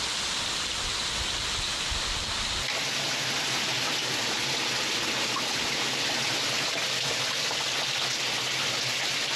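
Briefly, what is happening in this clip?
Meltwater dripping and trickling off a thawing frozen waterfall, a steady rain-like patter.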